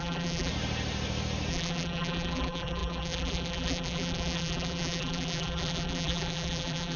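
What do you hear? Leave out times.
Circular sawmill's engine running steadily.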